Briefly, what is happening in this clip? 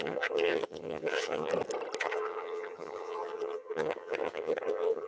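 Muffled water gurgling and sloshing over a wet, submerged camera microphone after a jump into a creek swimming hole.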